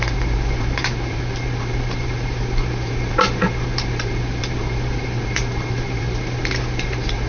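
Scattered small clicks and ticks of Beyblade metal and plastic parts being handled and fitted together, with a sharper double click about three and a half seconds in. A steady low hum runs underneath.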